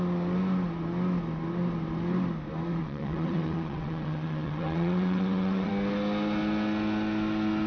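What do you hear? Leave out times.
Longboat outboard motor running under way.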